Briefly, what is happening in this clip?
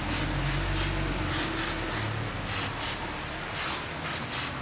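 Aerosol carburetor and throttle cleaner sprayed through a straw nozzle onto a throttle body, in many short hissing bursts.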